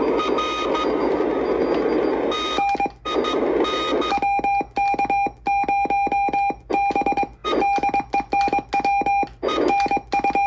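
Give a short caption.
Old Friend QRP CW transceiver's speaker giving band noise and faint incoming Morse code.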